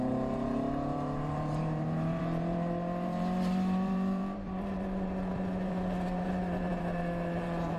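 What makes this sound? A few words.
car engine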